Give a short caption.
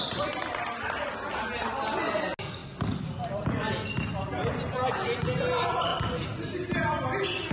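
Indoor basketball game in an echoing gym: a basketball bouncing on the hard court and players calling out.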